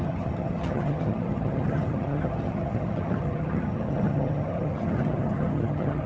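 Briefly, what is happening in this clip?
Cabin running noise of a Tokyo Monorail 2000 series train travelling at steady speed: a continuous rumble from the rubber tyres and traction motors on the track beam.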